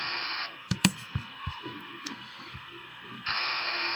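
A few sharp clicks on a laptop, the loudest pair about a second in and fainter ones after, as the slideshow is advanced. A faint steady hiss stops under a second in and comes back near the end.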